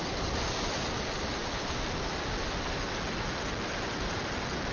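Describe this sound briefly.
Zhuque-2 rocket's first stage, four TQ-12 methane–liquid-oxygen engines, firing at ignition and liftoff: a loud, steady, unbroken roar with a deep rumble underneath.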